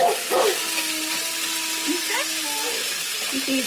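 Water spraying from a garden hose, hissing steadily, as a patch of garden is flooded to test its drainage. A short loud sound comes about a quarter of a second in, then a steady held tone lasts about two seconds.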